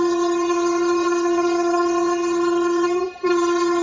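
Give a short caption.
Air horn of an Indian Railways WAP-7 electric locomotive sounding two long, loud, single-note blasts.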